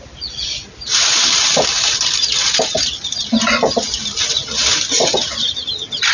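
A match struck about half a second in, followed by dry leaves crackling and rustling as they are fed in as kindling for a cooking fire. Hens cluck faintly in the background.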